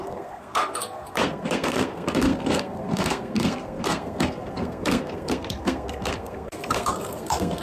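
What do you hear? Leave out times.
A sawn stick of eating chalk being bitten and chewed close to the microphone.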